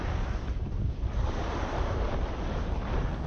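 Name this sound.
wind noise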